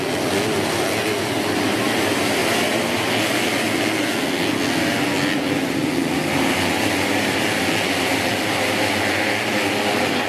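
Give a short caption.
A pack of modified underbone motorcycles racing on a dirt grasstrack track, their engines running hard together in a steady, continuous blend.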